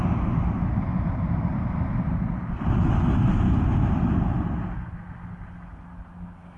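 Hot-air airship propane burner firing in long blasts: a loud rushing roar, strongest from about two and a half to four and a half seconds in, which then stops and leaves the steady low hum of the airship's propeller engine.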